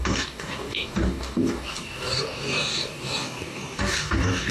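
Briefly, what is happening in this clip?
Close-miked eating sounds of a man eating vegetable biryani by hand: wet chewing and mouth smacks in irregular bursts.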